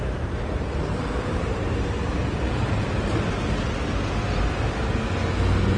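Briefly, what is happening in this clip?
City road traffic: cars and a lorry driving past.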